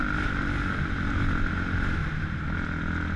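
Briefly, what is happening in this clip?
KTM enduro motorcycle engine running under way.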